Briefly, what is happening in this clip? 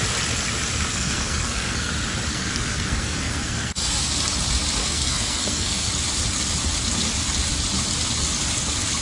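Steady outdoor background hiss with no distinct events, even like running water.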